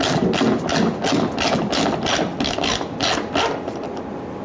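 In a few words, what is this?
ratchet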